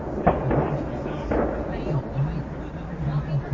Gladwin Rd, Colchester, UK - New Years Eve Ambience, 2018-19
Recording from my friends balcony in a street in Colchester, listening to the fireworks and people singing in the surrounding gardens etc. Recorded with Mixpre6 and USI Pro - original recording was 2 hours long but I decided to cut to the main part, as the rest was just silence or distant talking
1 January 2018